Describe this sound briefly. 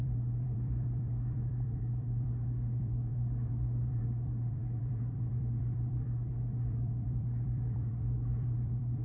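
Freight train passing, heard from inside a house through a closed window as a steady low rumble.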